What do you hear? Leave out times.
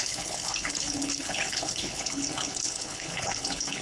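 Besan-battered fish deep-frying in hot oil in a karahi: a steady sizzle with scattered crackles and pops.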